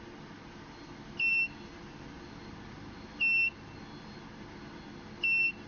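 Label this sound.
alarm buzzer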